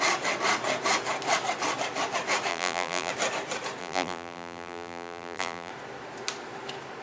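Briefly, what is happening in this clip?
Handsaw cutting through a wooden nutcracker.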